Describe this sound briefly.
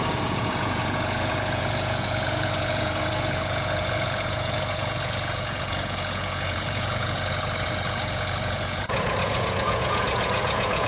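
Antique farm tractor engines running steadily under load as they pull moldboard plows through soil.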